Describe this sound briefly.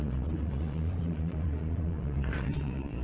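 Coloured pencil rubbing back and forth on paper while shading in a drawing, over a steady low hum; the rubbing grows gradually quieter.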